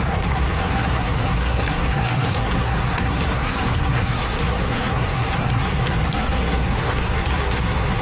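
HO scale model freight cars rolling along the track over a trestle: a steady low rumble with irregular clicking of the wheels over the rail joints, and a faint steady hum underneath.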